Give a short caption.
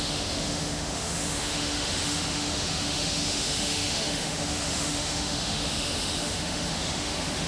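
SATA 5000 RP Phaser spray gun hissing as it lays on waterborne black base coat.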